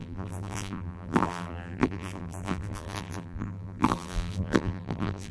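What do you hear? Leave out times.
Tennis ball rallied against a practice backboard: a string of sharp knocks from racket strikes, the ball hitting the wall and bouncing on the hard court, with footsteps and shoe scuffs between strokes.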